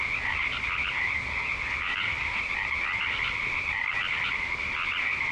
lizzie frogs long
A chorus of frogs at Lower Duck Pond near the Oregon Shakespeare Festival in Ashland Oregon. Recorded with a Zoom H4N in May 2022
chorus, frog, field-recording